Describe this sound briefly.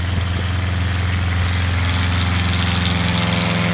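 Single-engine Zenith STOL light aircraft's engine and propeller running at take-off power, steady in pitch, growing louder as the plane rolls toward the microphone and lifts off.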